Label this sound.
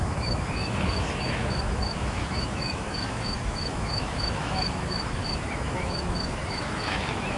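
insect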